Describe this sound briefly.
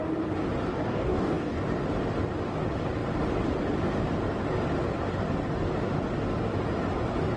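Ex-JR 205 series electric commuter train running along the platform, a steady rumble of wheels and motors.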